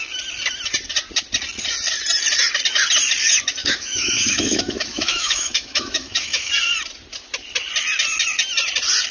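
Cormorant chicks begging for food at the nest: a dense run of high squealing calls mixed with rapid clicking, and a lower, rougher sound for about a second near the middle.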